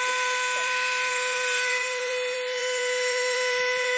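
Handheld rotary tool (Dremel-style) with a small cutting disc running at a steady high-pitched whine, one held pitch with a stack of overtones, while cutting slots in a Miata's rear bodywork for wing brackets.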